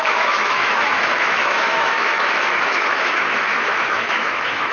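Large audience applauding steadily, with a faint voice or two in the crowd in the first couple of seconds; the clapping starts to die down near the end.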